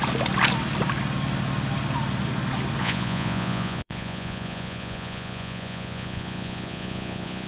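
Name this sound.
motor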